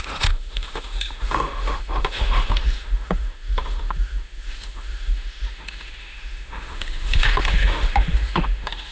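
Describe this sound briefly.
Ice hockey play heard from a goalie's camera: skate blades scraping and carving the ice in hissy stretches, with many sharp clacks and knocks of stick, puck and goalie gear. A low rumble of handling noise runs underneath.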